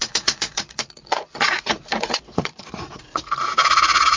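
A quick run of sharp metallic clicks, about eight a second, then a few rougher scrapes. Near the end comes a steady rasping as a slim file works inside the hole for the threaded rod in a plywood panel.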